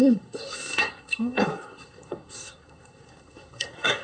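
Metal spoon clinking against a small ceramic bowl while soup is eaten, with a couple of short mouth sounds early on. Near the end, a few sharp clinks of the bowl and utensils on the table.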